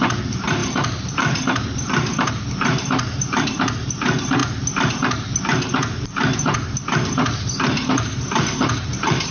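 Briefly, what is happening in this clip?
Strapping-buckle making machine running, its press clacking in a rapid, steady rhythm over a constant mechanical hum.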